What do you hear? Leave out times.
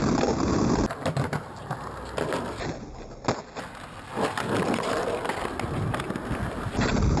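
Skateboard wheels rolling over rough concrete and asphalt, broken several times by sharp board clacks from pops and landings.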